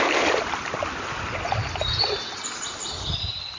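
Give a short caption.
River water lapping and washing against a stone bank in small waves, with a few short bird chirps.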